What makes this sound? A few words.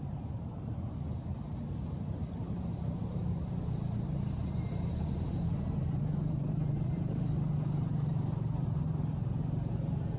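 vehicle engine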